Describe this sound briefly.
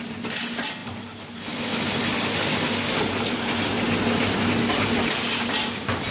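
Automatic stick-bundling and labeling machine running: a continuous clatter of sticks and metal parts over a steady hum.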